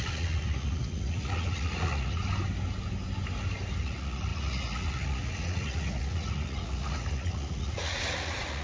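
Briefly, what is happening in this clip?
Wind rumbling on the microphone over the sea.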